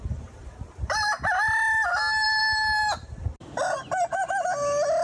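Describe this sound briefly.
Domestic chickens calling loudly again and again: drawn-out calls, many holding a steady note before dropping off, coming in bunches with short lulls between.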